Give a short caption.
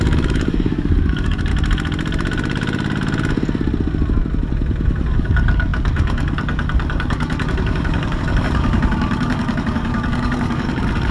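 Kubota two-wheel hand tractor's single-cylinder diesel engine running under load as it drags a loaded trailer through mud, its pitch rising and falling now and then.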